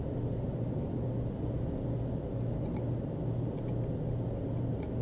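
Steady low rumble with a constant hum, with a few faint light clicks from about three seconds in.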